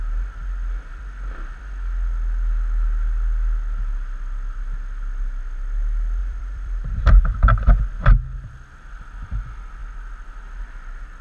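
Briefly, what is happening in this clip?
Pulse Phantom scooter idling at a standstill, heard through a helmet-mounted microphone as a steady low rumble.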